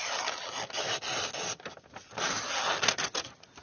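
The factory edge of an Ozark Trail axis-lock folding knife slicing through a sheet of grocery-flyer paper with a papery hiss. It makes a long cut of about two seconds, then a second shorter pass after a brief pause. The edge is cutting cleanly: it is sharp.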